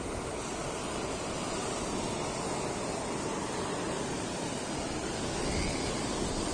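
Sea surf washing ashore, a steady rushing noise, with wind on the microphone adding a low rumble that grows about five and a half seconds in.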